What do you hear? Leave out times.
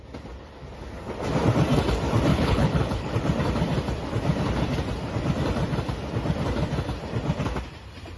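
JR Shikoku 2700 series diesel limited express train passing close at speed, its wheels clattering over the rail joints.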